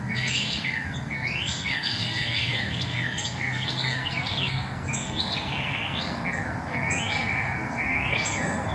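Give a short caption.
Many birds chirping at once: a dense run of short, high, downward-sliding chirps. Underneath is a steady background rumble of city noise that swells and fades.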